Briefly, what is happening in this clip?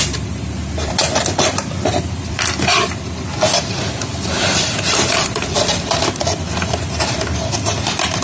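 Hands handling a cardboard toy box and its plastic twist-lock fasteners: irregular clicks, taps and scrapes.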